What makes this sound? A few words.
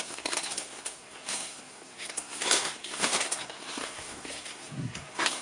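dishes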